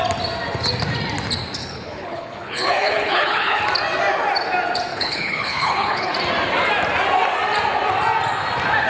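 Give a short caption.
Basketball game in a gym: many spectators' voices and shouts echoing in the large hall, with a basketball bouncing on the hardwood court.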